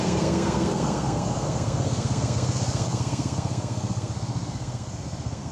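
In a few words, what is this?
vehicle engine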